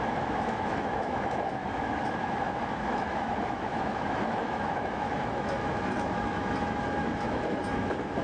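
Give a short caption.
Hankyu 8000 series electric train running at speed: a steady rumble of wheels on the track, with a high whine from the electric drive that slowly falls in pitch.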